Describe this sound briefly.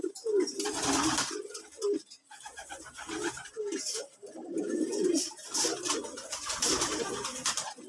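Several racing pigeons cooing, their low coos overlapping continuously.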